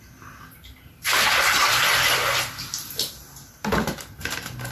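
Soaking water poured off a basin of mung beans: a steady rush of water about a second in, lasting about a second and a half, then a few light knocks as the basin is set back down.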